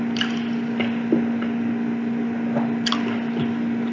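Chewing a mouthful of soft chicken burger: faint wet squishing with a few short mouth clicks and smacks.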